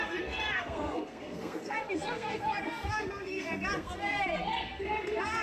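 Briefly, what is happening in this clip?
Untranscribed voices calling out and chattering across the pitch and sidelines during a football match.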